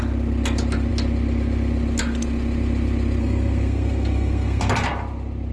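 Skid steer engine idling steadily, with light metal clinks of an adjustable wrench turning a plug on the brush cutter's gearbox. About five seconds in there is one louder metallic clank, as the wrench goes down on the steel cutter deck.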